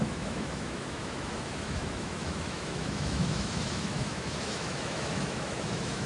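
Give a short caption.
Thunderstorm: steady rain with low rumbles of thunder.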